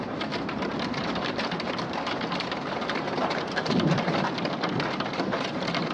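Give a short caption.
Thunderstorm: thunder rumbling under heavy rain.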